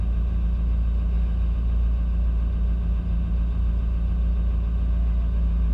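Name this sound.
diesel engine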